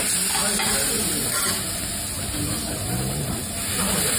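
Beef steak sizzling on a hot teppanyaki steel griddle, with a few sharp metal clicks and scrapes of a spatula early on. Near the end the hiss grows louder as liquid is poured onto the hot plate and steams.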